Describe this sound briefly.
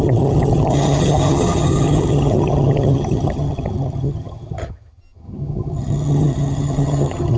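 Underwater sound picked up through a scuba diver's camera housing: a steady muffled rumble of water noise.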